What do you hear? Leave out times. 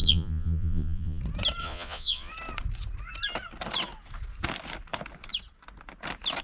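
Plastic sheeting rustling and crinkling in quick irregular crackles as it is spread out and handled, with birds calling repeatedly over it.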